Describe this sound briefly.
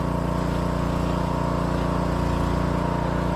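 Wilks USA TX625 petrol pressure washer's 7 hp four-stroke engine running steadily.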